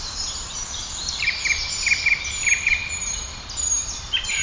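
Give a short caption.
Several songbirds singing and calling over one another in woodland, a continuous mix of chirps, whistles and trills.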